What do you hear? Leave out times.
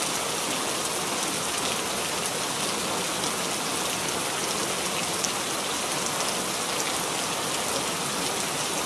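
Steady rain: a dense, even hiss of many small drops with fine scattered ticks, unchanging throughout.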